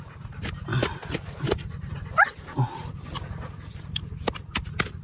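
A dog whines once, a short wavering high cry about two seconds in. Around it run many sharp clicks and knocks, coming thicker toward the end, over a steady low rumble.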